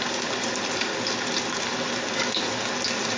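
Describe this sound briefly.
Panko-breaded pejerrey fillets sizzling in hot oil in a disco pan: a steady hiss with scattered small pops.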